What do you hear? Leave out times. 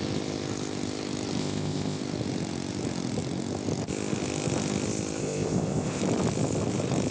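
Gasoline push lawn mower engine running steadily while cutting tall, rough grass, its sound rising and falling as the load changes.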